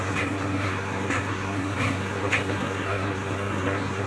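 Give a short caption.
Washing machine drain pump running and emptying water through the drain hose into a laundry sink.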